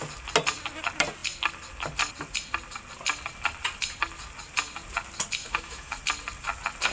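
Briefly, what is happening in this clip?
Squid frying in melted margarine in a pan.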